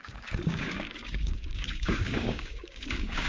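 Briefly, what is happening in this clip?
Fast river white water splashing and gurgling around a GoPro held at the surface, as a swimmer is swept through the current. Loud and uneven.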